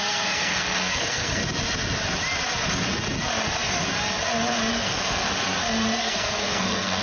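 Milwaukee Fuel battery-powered chainsaw running under load as its chain cuts through a stack of softwood 4x4 lumber, heard faintly and steadily. It is a low-geared saw with slow chain speed.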